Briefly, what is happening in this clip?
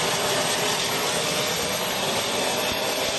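Tiernay TT10 gas turbine engine running steadily while driving a generator under test.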